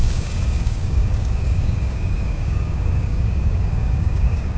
Plänterwald, Berlin, Deutschland - rusty ferris wheel, industrial soundscape, a ship
the rusty ferris wheel starts moving and sqeaking in the wind, sounds from the loading of ships at the nearby power station
(SD702, DPA4060)